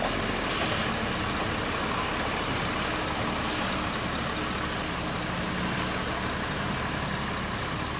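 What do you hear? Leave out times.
Large coach's diesel engine running with a steady low rumble. Its pitch drifts slightly, and there are a few faint short clicks.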